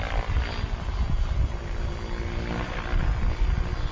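Rigid-rotor helicopter flying past fast, its engine and rotor note swelling and shifting in pitch as it passes, over a heavy low rumble.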